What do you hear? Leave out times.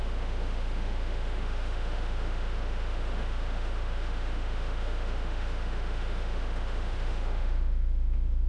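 Low, steady rumble of a four-wheel drive's engine heard inside the cabin.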